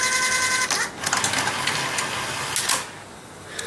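Sanyo VTC5000 Betamax VCR's tape-threading mechanism running: a steady motor whine until about a second in, then mechanical whirring with a couple of clicks that stops about three seconds in. The machine threads and then goes into shutdown because its take-up hub is not turning.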